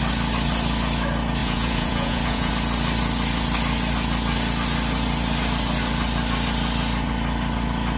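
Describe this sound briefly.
Compressed-air gravity-feed spray gun hissing steadily as it sprays paint onto a motorcycle engine, with a steady low hum underneath.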